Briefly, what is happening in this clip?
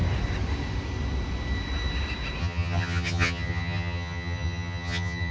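SG1802 1/18-scale RC crawler's small electric motor and gearbox whining in a thin, steady tone as the truck wades through a shallow stream, over the steady sound of running, sloshing water.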